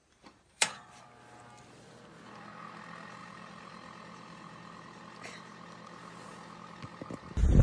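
Electric space heater switched on with a sharp click about half a second in, then running with a steady hum and a faint higher whine. Near the end, loud wind noise on the microphone cuts in.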